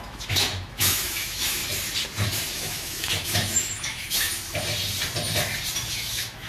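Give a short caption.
Clanks and knocks of a wheel being handled and clamped on a tyre-shop wheel balancer.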